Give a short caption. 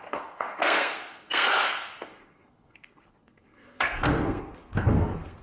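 Irregular knocks, thuds and metallic clatters of tools and parts being worked on a vehicle strip-down, in clusters with short pauses between them.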